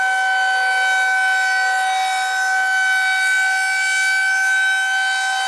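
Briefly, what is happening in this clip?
Federal Signal 2001-130AC rotating outdoor warning siren holding a steady tone at full speed: the steady alert signal of a tornado drill. It swells and fades slightly as the rotating horn sweeps toward and away.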